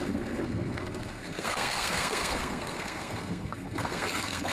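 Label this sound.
water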